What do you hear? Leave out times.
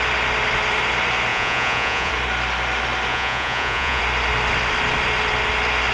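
Steady low engine hum of a bucket truck running to power its hydraulic boom as the bucket is lowered, under a constant hiss.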